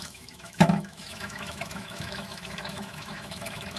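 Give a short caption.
Kitchen tap running into a stainless steel sink as chopped tripe is rinsed under the stream by hand, with three short knocks against the sink.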